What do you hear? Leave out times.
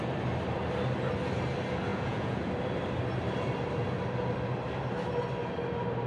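Freight train tank cars rolling past, their steel wheels clattering steadily on the rails, with a thin, steady squeal over the rumble.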